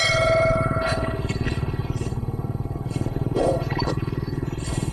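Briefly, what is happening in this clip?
A steady low motor drone.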